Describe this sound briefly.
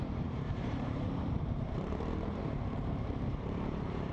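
Sport quad (ATV) engine heard up close from the rider's helmet, running hard and revving up and down without a break as it is ridden around the track, with other quads' engines nearby.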